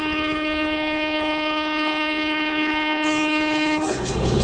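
Indian Railways locomotive horn sounding one long, steady blast, the long note of the two-short-one-long signal that means a passenger has pulled the alarm chain or the guard has applied the vacuum brake. The horn cuts off about four seconds in, leaving the rumble of the running train.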